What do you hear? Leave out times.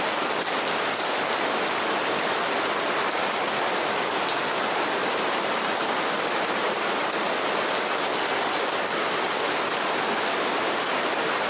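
Steady light rain falling: an even hiss with many small drop ticks.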